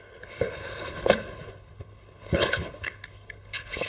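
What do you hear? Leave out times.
Small threaded telescope spacer rings being handled and turned in the hands.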